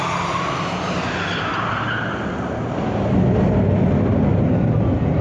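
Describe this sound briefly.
Car engines revving and tyres squealing as cars spin donuts on concrete.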